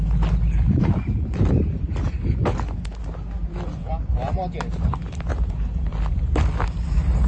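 Footsteps crunching on loose gravel, irregular and close, over a steady low hum.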